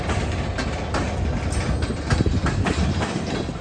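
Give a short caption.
Freight cars, flatcars and a boxcar, rolling past: a continuous low rumble of wheels on rail, broken by irregular sharp clacks and clanks from the wheels and couplers.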